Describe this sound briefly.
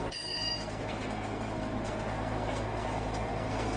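Scania N94UA OmniCity bus heard from inside the saloon, its engine and driveline running steadily under way.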